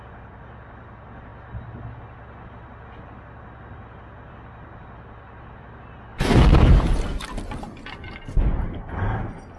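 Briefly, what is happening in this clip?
Steady low rumble of an armoured vehicle's diesel engine.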